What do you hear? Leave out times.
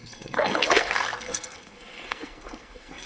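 Hooked rainbow trout thrashing at the surface beside the boat.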